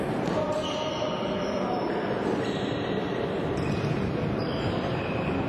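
Floorball game in a sports hall: short high squeaks scattered through, a few sharp knocks, and voices calling over a steady din.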